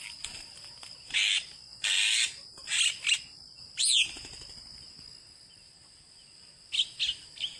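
Several short, harsh squawks from a Javan myna being released by hand, one at about four seconds falling in pitch, with a few quick calls near the end, over a steady high-pitched insect trill.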